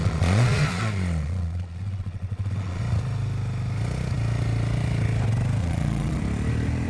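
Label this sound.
ATV engine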